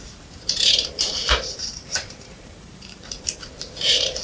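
A tiny paper storybook being handled and its pages turned: short, quiet rustles about half a second in and again near the end, with a few small clicks between.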